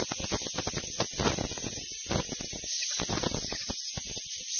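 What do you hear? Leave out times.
Angle grinder with an abrasive disc grinding along a hammer's metal handle.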